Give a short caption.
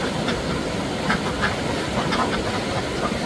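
Ducks quacking in several short runs of calls.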